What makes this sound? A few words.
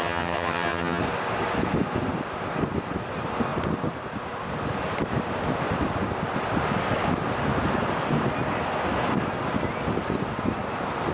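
wind noise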